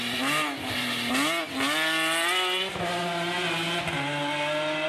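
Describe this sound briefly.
BMW Z4 coupé rally car approaching and passing at speed, its engine revving up and down through gear changes.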